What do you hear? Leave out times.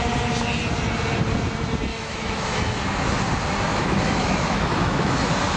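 Several racing pocket bikes' small two-stroke engines running at high revs, the overlapping pitches rising and falling as the bikes take corners and pass by.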